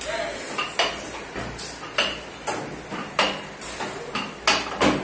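Sharp knocks and clicks of a rolling pin and tools on a stainless-steel worktable while fondant is rolled out and handled, about one or two a second.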